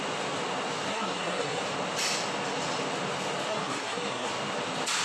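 Steady, loud rushing noise with a click about one and a half seconds in and another near the end, after which the noise cuts off abruptly as if switched off.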